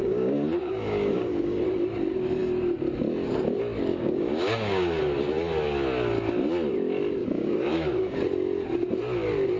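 Dirt bike engine revving up and down in quick swings as the bike climbs a rough trail, with clatter of the bike over rocks about four and a half and seven and a half seconds in.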